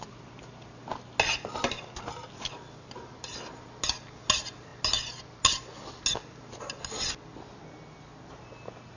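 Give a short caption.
A metal spoon clinking and scraping in a stainless steel bowl as the last of the food is spooned up and the bowl is scraped clean, in short irregular clinks.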